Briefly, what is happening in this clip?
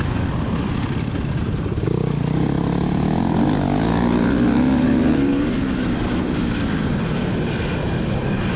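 Off-road dirt bike engines revving up and down again and again, the pitch rising and falling as the riders work the throttle through the trail and pass by.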